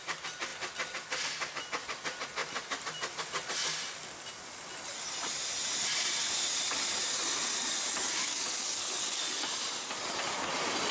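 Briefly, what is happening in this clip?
Puffing Billy NA class narrow-gauge steam locomotive pulling away with a train.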